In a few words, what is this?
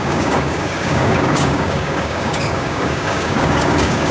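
sack-sewing machine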